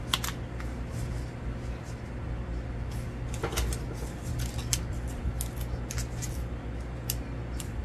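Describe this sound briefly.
Paper crafting handling sounds: scattered, irregular small clicks and taps as paper stickers and a card are picked up, moved and pressed down.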